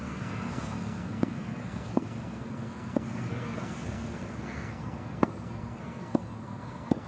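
Meat cleaver chopping pork on a round wooden chopping block: six sharp knocks at uneven intervals, over a steady background rumble.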